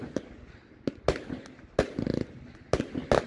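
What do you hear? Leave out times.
Aerial fireworks being fired in quick succession: a continuous string of sharp launch reports and shell bursts.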